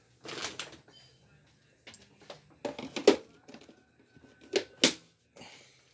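Hard plastic clicks and knocks as a Nespresso Zenius coffee machine's clear water tank is handled and fitted onto the machine, with a couple of brief scrapes; the loudest knocks come about three and four and a half seconds in.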